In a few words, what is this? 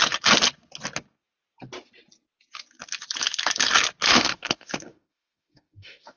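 card pack wrapper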